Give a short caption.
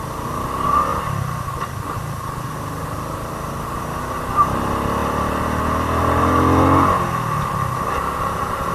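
Small motorcycle engine running as the bike pulls away and rides along the road.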